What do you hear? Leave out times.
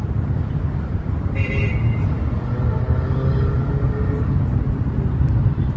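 Steady low rumble of a motor vehicle running close by.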